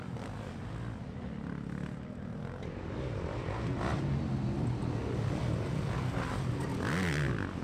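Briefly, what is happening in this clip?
Motocross bike engines revving, their pitch rising and falling with the throttle.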